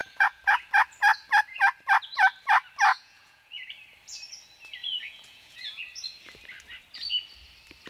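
Wild turkey yelps: a run of about a dozen evenly spaced, loud notes, roughly three or four a second, stopping about three seconds in. After that, small songbirds chirp faintly.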